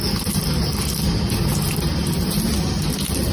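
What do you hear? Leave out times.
Spatula stirring egg yolk into thick mashed potatoes in a pot.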